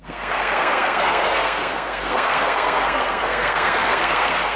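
Sea waves washing in, a rushing water sound that swells and eases about three times and fades toward the end.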